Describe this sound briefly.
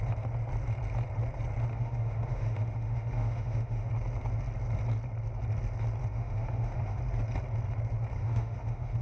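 Steady low rumble and rattle of a bicycle rolling over wet brick pavement, picked up by a handlebar-mounted action camera, with wind noise on the microphone.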